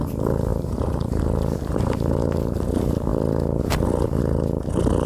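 Domestic cat purring, the purr swelling and fading about once a second, with a few small clicks.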